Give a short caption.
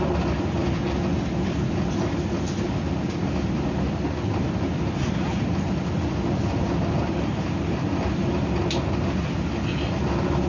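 Alstom Minuetto diesel multiple unit under way, heard from inside the passenger car: a steady low rumble of engine and wheels on the rails, with a few faint clicks from the track.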